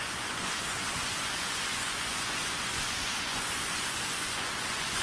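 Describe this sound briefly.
Fiber laser tube cutting machine cutting a steel tube: a steady, even hiss of assist gas jetting from the cutting nozzle.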